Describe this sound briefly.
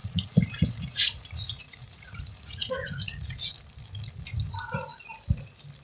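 Thick jackfruit curry simmering in a kadai: faint, irregular pops and crackles of the bubbling gravy and oil, with a few soft low thumps.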